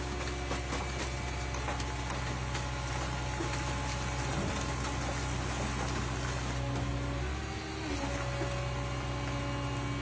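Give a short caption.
Hydraulic power unit of a car crushing machine running with a steady hum.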